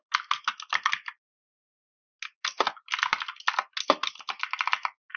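Typing on a computer keyboard: a quick run of keystrokes, a pause of about a second, then a longer run of fast keystrokes.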